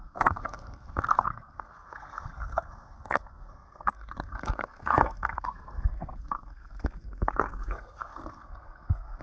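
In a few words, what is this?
water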